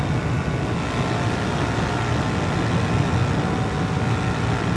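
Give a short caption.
2018 KTM 790 Duke's parallel-twin engine through its stock exhaust, pulling hard under acceleration: the pitch climbs.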